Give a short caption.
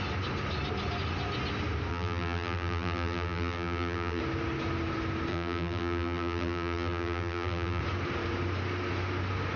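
Bus engine and road noise, heard from inside the moving bus: a steady, loud drone with faint engine tones that slowly drift in pitch.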